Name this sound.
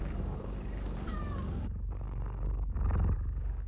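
cat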